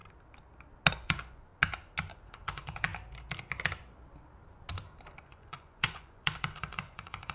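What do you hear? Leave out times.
Keystrokes on a small mechanical numeric keypad.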